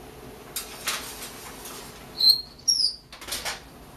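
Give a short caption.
Oven door opened and a metal baking sheet of potatoes slid onto the oven rack.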